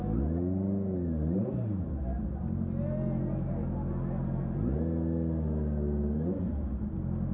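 Honda CBR650R inline-four engine running at a crawl with throttle blips that rise and fall in pitch: a long rev and a short one in the first two seconds, then another long rev about five seconds in. The revs are a warning to make pedestrians clear the road.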